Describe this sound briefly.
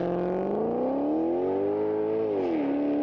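Maserati GranTurismo S's V8, straight-piped with an X-pipe, at full throttle.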